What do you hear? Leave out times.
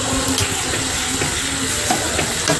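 Puris deep-frying in hot oil in a steel kadai, a steady sizzle, with a few sharp clicks as the wire skimmer works the puris in the pan.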